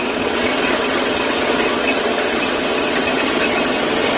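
Bench drill press motor running steadily, with a small bit spinning in the chuck: an even hum with a faint steady whine.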